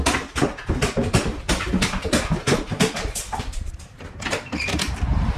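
A quick, irregular run of light clicks and knocks, several a second, in a small room, stopping near the end.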